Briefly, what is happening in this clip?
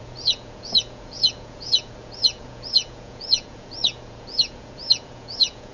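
Newly hatched chick peeping.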